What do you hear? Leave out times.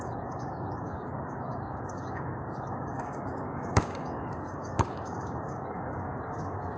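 A basketball striking the hoop and bouncing on the court.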